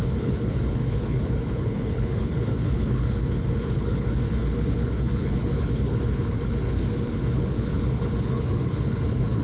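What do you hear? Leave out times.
Steady cabin noise inside a Boeing 717-200 airliner on approach: a loud, even rumble of airflow and the rear-mounted Rolls-Royce BR715 turbofans, with a faint high whine above it.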